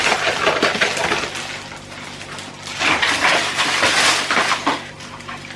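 Rustling and light clicks of hands handling paint supplies and packaging on a tabletop, in two spells: one just at the start and a longer one about three seconds in.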